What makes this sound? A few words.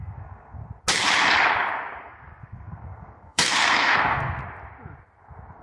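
gunshot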